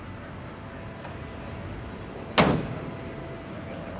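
The upward-hinged door of a Rapier Superlite SLC supercar being pulled down and shut, closing with a single sharp thud about two and a half seconds in.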